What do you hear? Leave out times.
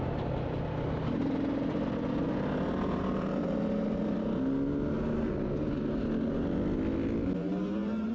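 Enduro dirt bike engine ridden hard, its pitch rising and falling as the throttle is opened and closed through the gears.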